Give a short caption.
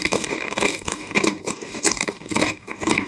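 Knife chopping walnuts and figs on a cutting board.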